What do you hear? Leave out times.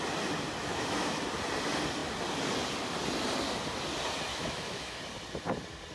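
Red passenger coaches of a locomotive-hauled train rushing past at speed: a loud, steady rush of wheels on rail and air that fades as the train pulls away.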